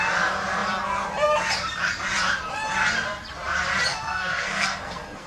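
Domestic fowl calling: many short calls overlapping and repeating throughout.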